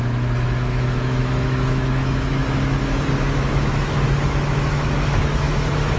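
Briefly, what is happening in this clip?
Opel Corsa C 1.7 DTI turbodiesel, tuned with a hybrid turbo and a straight-pipe exhaust, heard from inside the cabin.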